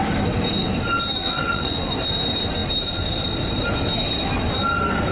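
Fiat Ferroviaria 4900-series tram running, heard from inside the car: a steady loud rumble of wheels on rail with a thin, high wheel squeal held through most of it, and shorter, lower squeals about a second in and again near the end.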